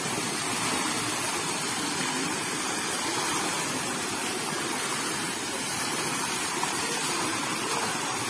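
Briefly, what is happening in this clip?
Steady rushing of falling water.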